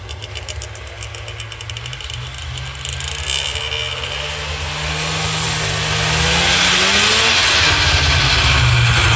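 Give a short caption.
Snowmobile engines running at a distance.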